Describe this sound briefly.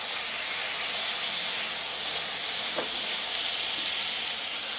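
Small onions and freshly added chopped tomatoes sizzling in sesame oil in a clay pot, stirred with a wooden spoon. The spoon knocks and scrapes against the pot a few times over a steady frying hiss.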